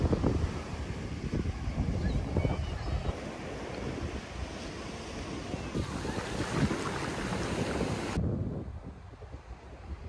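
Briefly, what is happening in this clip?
Ocean surf breaking on a beach, with wind buffeting the microphone; the wash shifts abruptly several times where the clips change.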